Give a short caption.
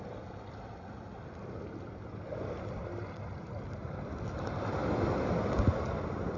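Muffled rush of wind and water on a boat, an even noise that slowly grows louder, with faint voices in the background.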